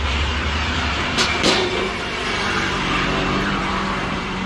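A motor vehicle's engine runs steadily with a low hum, and a sharp knock comes about a second in.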